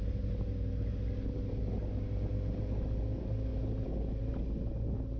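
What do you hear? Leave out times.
Benelli 600 GT motorcycle's inline-four engine running on the move, with wind rushing over the microphone. Its pitch rises under acceleration.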